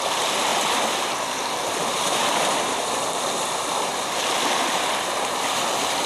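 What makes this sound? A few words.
sea waves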